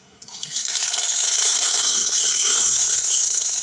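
Sewing machine running a seam: a rapid, steady mechanical clatter of needle strokes that starts about half a second in, builds up over the next half second and stops near the end.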